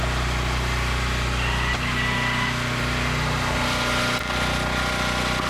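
Flatbed tow truck's engine idling steadily, a constant low hum with a few steady tones over it.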